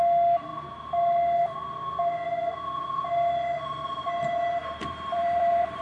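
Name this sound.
siren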